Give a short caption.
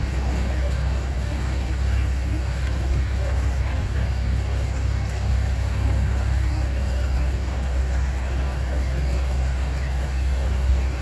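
Shallow creek flowing and trickling over rocks, a steady even rush of water with a constant low rumble underneath.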